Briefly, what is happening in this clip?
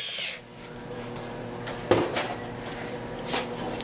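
Power drill-driver whirring in three short runs as it turns the screws on a gas valve's pressure-regulator cover.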